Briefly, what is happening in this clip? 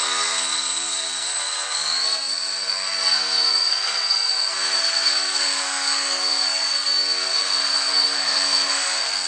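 Electric motor and propeller of a Breeze Pro FP3 indoor foam RC plane running in flight, a steady high whine over a buzzing hum that wavers with throttle.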